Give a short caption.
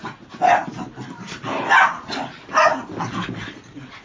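Cairn terriers barking as they scrap with one another: short sharp barks coming in irregular bursts, some in quick pairs or triples.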